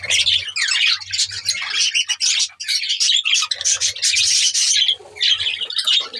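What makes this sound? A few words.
budgerigar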